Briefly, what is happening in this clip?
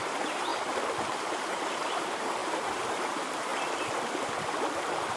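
Shallow creek water running steadily over rocks in a riffle.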